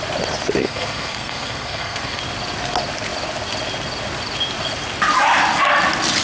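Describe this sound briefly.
Hunting beagle baying.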